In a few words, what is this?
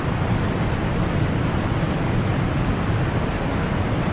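water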